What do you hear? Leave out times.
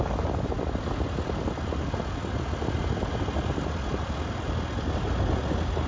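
Motorcycle ride through city traffic heard from on the bike: steady engine and road noise with a heavy low rumble.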